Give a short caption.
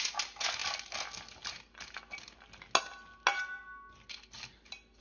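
Cashews poured from a stainless steel bowl clattering onto an Instant Pot Vortex Plus air fryer's perforated metal cooking tray, with a metal spoon scraping and knocking the bowl. A dense run of small clicks comes first.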